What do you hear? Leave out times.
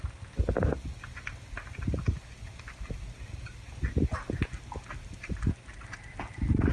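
Kitchen handling sounds while preparing a pizza: irregular light taps, clicks and rustles of hands, a spoon and paper on the counter.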